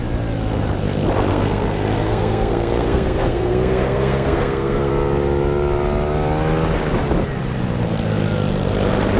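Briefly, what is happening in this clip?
Pit bike engine heard from on board, revving up and falling back over and over as the rider accelerates and slows for corners.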